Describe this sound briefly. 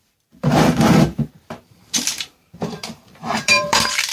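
Clothes iron being taken apart by hand: its plastic housing and inner parts clatter and rattle in irregular bursts.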